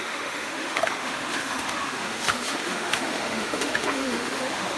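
Shallow river water running over stones, with a few sharp clicks and splashes of footsteps in rubber flip-flops on wet rocks.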